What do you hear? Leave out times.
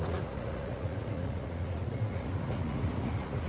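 Steady low rumble of a moving vehicle.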